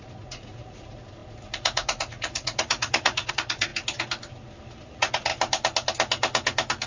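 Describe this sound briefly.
A Record Power wood lathe starts and runs with a rising motor hum.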